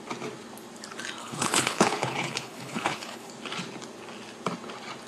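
Close-up chewing and crunching of tortilla chips, a run of crisp crackles loudest about one and a half seconds in, with scattered crunches after.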